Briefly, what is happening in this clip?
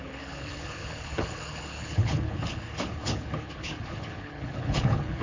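Automated side-loader garbage truck with a Pac Tech Bandit arm at work: steady diesel running with clanks and knocks from the arm and carts, and air-brake hiss.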